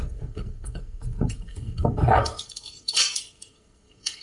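A screwdriver and plastic model-kit parts being handled: faint clicks and scrapes over a low rumble for about three seconds, then a few short, sharp plastic clicks, the loudest about three seconds in.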